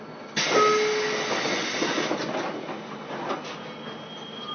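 A sudden loud hiss of released compressed air from a standing electric train, with a brief whistling tone in it, fading away over about two seconds; fainter knocks follow.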